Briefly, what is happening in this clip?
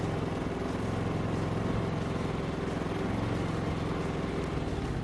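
Predator 3500 inverter generator's engine starting at once and running steadily.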